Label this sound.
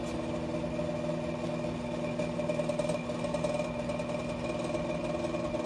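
milling machine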